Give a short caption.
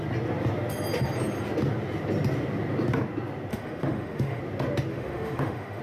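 Butcher's heavy knife chopping goat meat and bone on a wooden chopping block.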